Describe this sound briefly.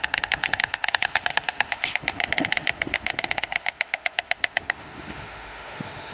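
White storks bill-clattering.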